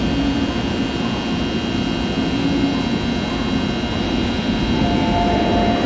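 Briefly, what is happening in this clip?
Steady drone of a standing Seoul Subway Line 8 electric train, a low rumble with several thin high whining tones held level over it.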